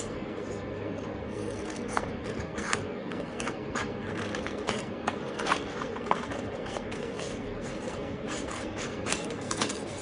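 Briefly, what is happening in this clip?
Scissors snipping through paper.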